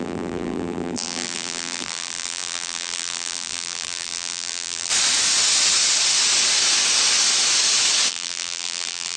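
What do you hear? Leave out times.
Plasma cutter cutting through the steel spring mount of an axle casing: a loud, steady hiss of the arc and its air, in two long cuts.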